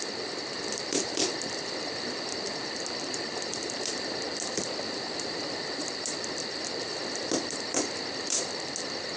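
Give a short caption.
Crickets chirping steadily.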